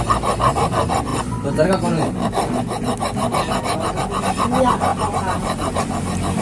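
Steel hand file rasping back and forth in quick, even strokes across a freshly recast lead battery terminal post, smoothing the cast lead down, with a brief break about one and a half seconds in.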